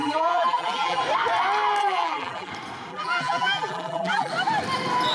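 A basketball bouncing on a hardwood gym floor during play, with sharp knocks from the ball, short squeaks from sneakers and voices calling across the echoing gym.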